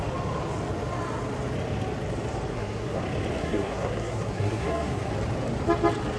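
Ford Everest SUV's engine running steadily as it drives slowly across the grass. About five and a half seconds in there is a brief double call.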